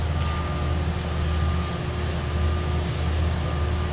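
Heavy vehicle engine running steadily with a deep low hum, and a thin high whine that comes and goes every second or so.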